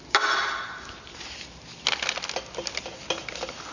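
A short burst of solvent prep spray hissing onto the engine, starting suddenly and fading over about a second. It is followed by irregular scuffing and crinkling as the surface is wiped down with a rag.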